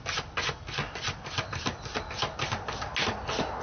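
Tarot cards being handled and shuffled: a quiet, quick run of soft clicks, with one sharper snap about three seconds in.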